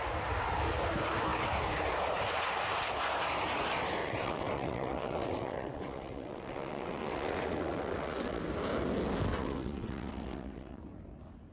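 Twin-engine F-15QA fighter jet at full power on take-off and climb-out: a loud jet roar that swells twice and fades near the end.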